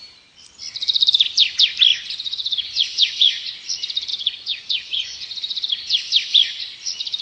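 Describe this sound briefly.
A small songbird singing.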